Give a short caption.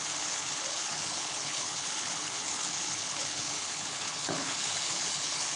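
Brinjal pieces and rohu fish fat sizzling steadily in mustard oil in a metal wok.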